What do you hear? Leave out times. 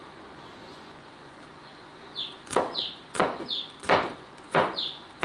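Chef's knife slicing a peeled garlic clove on a cutting board.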